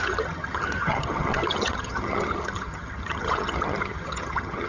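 Water lapping and trickling around a float tube on a slow river, with small irregular splashes and ticks.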